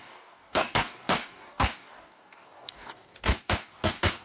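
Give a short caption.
Semi-automatic pistol fired rapidly on a timed practical-shooting stage: strings of quick shots, mostly in close pairs.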